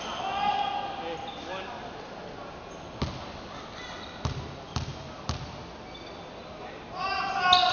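A basketball bounced about four times on a hardwood court by a player at the free-throw line, the bounces about half a second apart in the middle, over the murmur of a crowd in a gym. Crowd voices rise near the end as the shot goes up.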